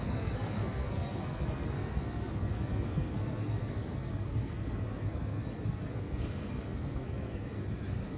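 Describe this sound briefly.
Steady low rumble of street traffic.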